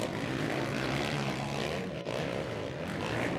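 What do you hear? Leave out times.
Several 450cc four-stroke motocross bikes running on the track, their engines revving up and down so the pitch rises and falls.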